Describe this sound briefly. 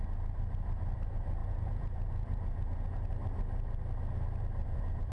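Single-engine light airplane's piston engine and propeller running steadily at low taxi power, an even drone heard from inside the cockpit.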